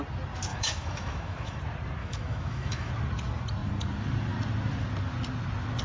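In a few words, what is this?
meat grinder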